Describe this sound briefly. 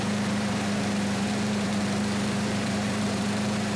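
Briggs & Stratton 190cc single-cylinder engine on a self-propelled push mower, running at a steady speed. It is running again after a no-start fault, its carburetor freshly cleaned of dirt.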